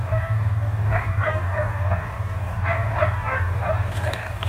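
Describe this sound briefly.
A neighbour's dog barking over and over about 400 feet away, short barks coming in quick runs, with a steady low hum underneath.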